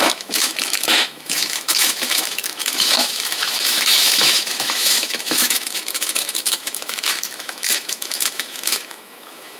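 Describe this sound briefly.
Chocolate bar wrapper being opened by hand, with irregular crinkling and tearing that comes and goes and a quieter spell in between.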